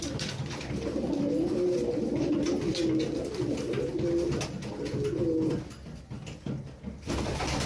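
Tumbler pigeons cooing: several low, wavering coos overlapping for about six seconds, then the cooing stops. A brief louder burst of noise comes near the end.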